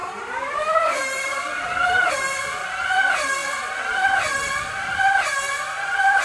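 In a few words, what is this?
model car engine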